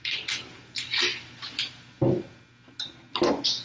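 Double-sided grip tape being peeled and torn off its roll: a string of short, faint crackling rips, with one duller knock a little past halfway.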